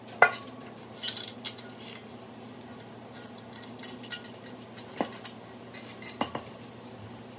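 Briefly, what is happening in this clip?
Scattered light metal clinks and taps as parts of a BMW S52 engine are handled: the bare aluminium cylinder head being settled on the block and its timing chain moved by hand. About half a dozen separate clinks.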